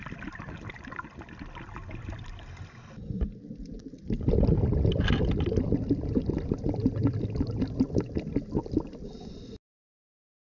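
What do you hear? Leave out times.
Scuba diver's exhaust bubbles gurgling and crackling underwater, in several short clips separated by brief silences.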